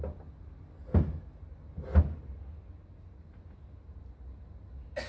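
Wooden knocks as a plank side panel is handled and knocked into place on a pickup bed: three knocks about a second apart, the second and third the loudest, then a brief harsher noise about half a second long near the end.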